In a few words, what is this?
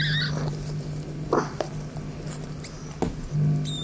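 dog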